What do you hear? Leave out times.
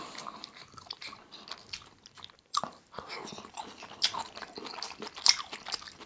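Close-miked chewing: a person eating a mouthful of sukiyaki beef and brown rice.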